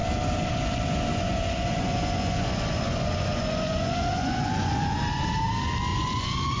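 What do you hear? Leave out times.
Multirotor drone's electric motors and propellers whining at flight speed over a steady rush of air noise.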